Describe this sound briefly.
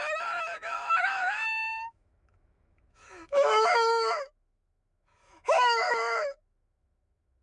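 A man letting out a string of wordless, drawn-out groaning and wailing cries.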